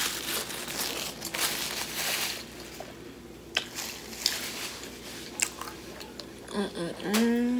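Close-up mouth sounds of chewing cheese-covered waffle fries, with a few small clicks. Near the end comes a held, hummed "mmm".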